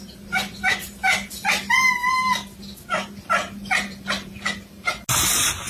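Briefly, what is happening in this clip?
A cat meowing.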